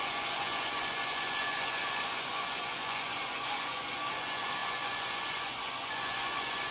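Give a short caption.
Large band sawmill running steadily, a constant mechanical noise with a faint high whine.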